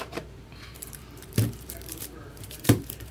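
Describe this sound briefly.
Thin clear plastic card sleeve crinkling and rustling as a trading card is handled and shifted in the fingers.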